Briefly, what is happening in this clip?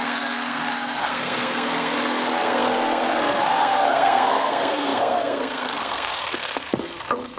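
Power tools working a plywood drawer face.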